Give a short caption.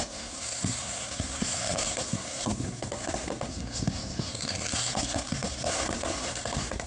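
Aerial fireworks display.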